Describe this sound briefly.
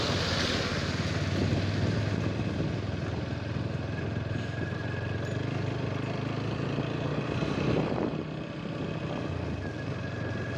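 Motorcycle engine running under way, its pitch shifting a few times with throttle and gear changes, over wind and tyre noise on a wet road.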